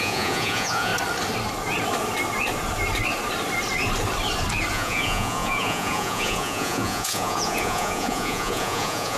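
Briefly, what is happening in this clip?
Ambience of a rainforest clearing: many small bird chirps over a steady hum.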